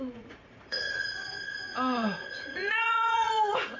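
Horror-film soundtrack through a speaker: a steady high tone starts about a second in, under a woman's short cries, one sliding down in pitch, then a long high scream near the end.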